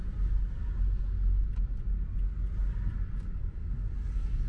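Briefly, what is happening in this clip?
Steady low road rumble and engine noise inside a camper van's cab while driving.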